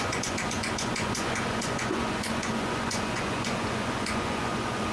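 Sharp little plastic clicks at irregular intervals, several a second at first, then sparser, with a pair near the end: the push switch of a handheld LED cat-teaser light toy being pressed on and off.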